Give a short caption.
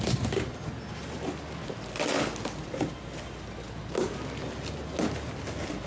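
Scissors cutting through packing tape and cardboard, with irregular sharp snips and crinkling rustles of cardboard and plastic wrap as the box is worked open.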